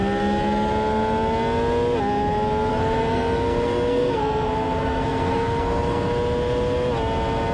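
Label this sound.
motorcycle engine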